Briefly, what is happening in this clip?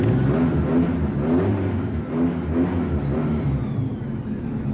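Fiat 147 engine revved again and again through its modified exhaust, heard at the back of the car.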